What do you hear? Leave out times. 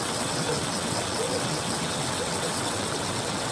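Small shallow stream running over stones, a steady babble with a little force to it rather than a weak trickle.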